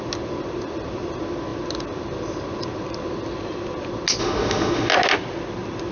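Scissors snipping through a thin wire of a console cable with one sharp click, then a short double clatter about a second later as the scissors are put down on the table.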